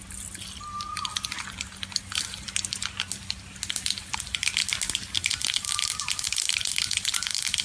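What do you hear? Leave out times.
Mustard seeds sizzling and popping in hot oil in an open pan over a wood fire.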